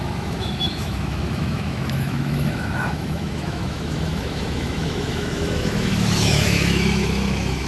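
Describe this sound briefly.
Street traffic: a steady engine rumble from vehicles on the road.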